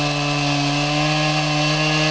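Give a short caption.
Husqvarna 3120 XP chainsaw, a large two-stroke saw, running at high revs while cutting into the base of a big burnt tree trunk.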